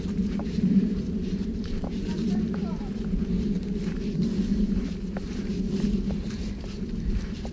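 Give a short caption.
Footsteps of a person and a dog walking on a leaf-strewn dirt path, with the steady rustle and handling noise of a camera carried along.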